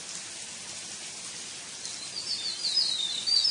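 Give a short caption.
Steady rain hiss on garden foliage and ground.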